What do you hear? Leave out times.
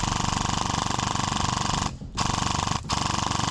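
Custom airsoft M249 firing long full-auto bursts as covering fire.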